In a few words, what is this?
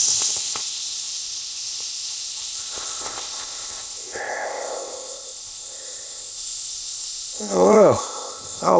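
insects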